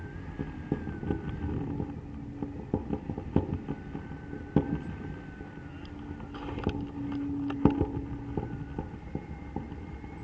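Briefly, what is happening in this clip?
Wind rushing over the camera microphone during a tandem paraglider takeoff and climb.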